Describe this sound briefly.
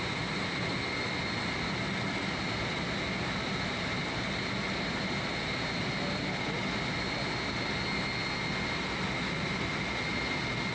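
Steady, loud machinery noise of a chiller plant room, with constant high-pitched whines running through it.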